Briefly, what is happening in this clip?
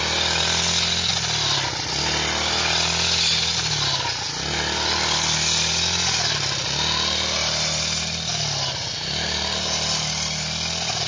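Petrol brush cutter running, used as a fodder cutter, its small engine working steadily.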